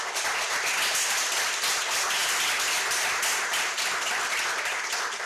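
Audience applauding, loud and close, dying away at the end.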